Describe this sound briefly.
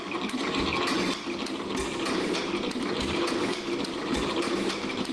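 4 HP Watkins stationary gas engine running steadily, with low thumps at uneven intervals over its continuous mechanical clatter.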